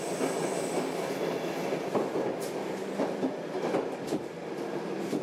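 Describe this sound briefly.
Stockholm Metro C6 subway car heard from inside the car while running, with a steady high wheel squeal and rail rumble.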